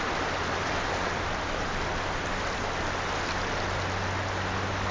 Piyale Paşa, Larnaka, Cyprus - Larnaca Beach Morning
Was recorded by Tascam iM2 with Iphone 4s in the morning by the sea.
25 February, ~12:00